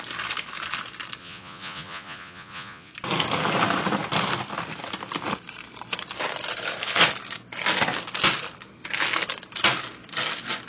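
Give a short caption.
Plastic food bags crinkling and rustling in irregular bursts as shredded cheese is poured from a bulk bag and packed into smaller bags.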